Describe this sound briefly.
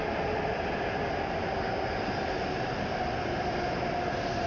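W7 series Shinkansen pulling into the platform and slowing to a stop: a loud, rushing rolling noise with a motor whine that glides steadily down in pitch as the train slows.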